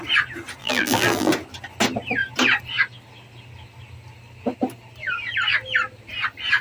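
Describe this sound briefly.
Chickens in a wire cage chirping and clucking in short, falling calls, with a few knocks and rustles.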